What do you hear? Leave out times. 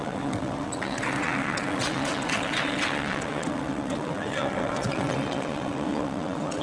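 Live sound of an indoor futsal match in an echoing sports hall: indistinct voices and shouts, with short knocks of the ball being kicked and bouncing on the court floor over a steady low hum.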